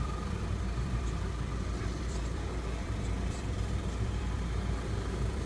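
Vehicle engines idling: a steady low rumble.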